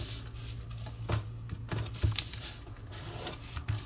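A square of kami origami paper being folded and creased by hand: a soft rustle as the paper slides at first, then a scatter of crisp crackles and taps as the fold is pressed flat, over a low steady hum.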